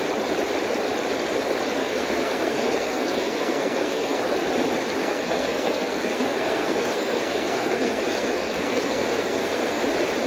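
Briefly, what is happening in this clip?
Creek water rushing steadily over a line of rocks.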